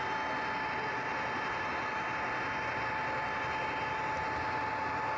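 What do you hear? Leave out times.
HO scale model train running along the track, heard from a camera riding on it: a steady high whine from the small electric motor and gearing over a continuous rumble of wheels on rail.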